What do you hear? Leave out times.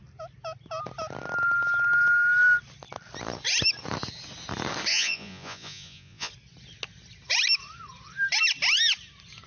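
White Indian ringneck parakeet calling: wavering warbled whistles, quick runs of short repeated pips and sharp chirps.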